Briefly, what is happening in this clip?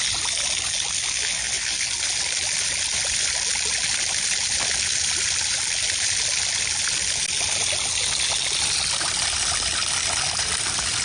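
Water from a pedestal fountain splashing and trickling steadily into a shallow pebble-lined basin, with a steady low rumble underneath.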